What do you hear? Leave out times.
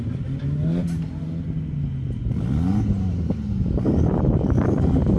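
Off-road buggy engines revving hard again and again, the pitch climbing and falling with each blip of the throttle as the buggies claw up steep loose slopes.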